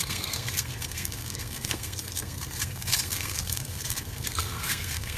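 Soft rustling and light crinkling of tissue paper and plastic gloves while a fishing reel part is wiped clean, with faint scattered clicks, over a steady low hum.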